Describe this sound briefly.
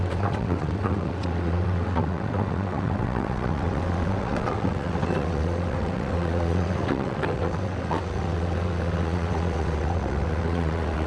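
Heavy bulldozer diesel engines running steadily.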